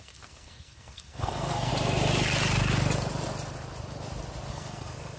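Motorcycle riding past close by and away down a dirt track. Its engine hum starts suddenly about one and a half seconds in, swells to its loudest about two and a half seconds in, then fades as the bike moves off.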